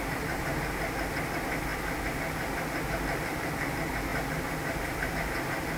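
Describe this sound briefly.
Steady background hum and hiss that stays level throughout, with a few faint constant tones in it and no distinct events.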